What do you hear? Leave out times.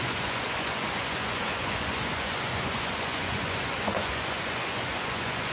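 Steady hissing background noise.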